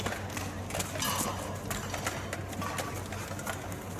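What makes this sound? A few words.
knocking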